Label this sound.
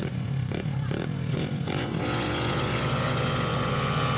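dirt bike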